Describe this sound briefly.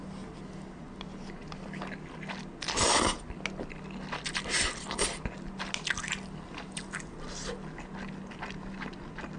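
A person eating close to the microphone: several short, loud slurps of cold buckwheat noodles and soup.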